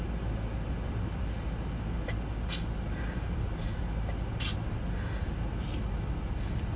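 Steady low background rumble, with a few brief, faint sharp sounds scattered through it.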